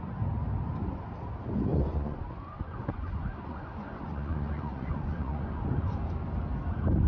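A distant emergency-vehicle siren wails from the city streets below over a steady hum of city noise. Wind buffets the microphone in gusts about one and a half seconds in and again, louder, near the end.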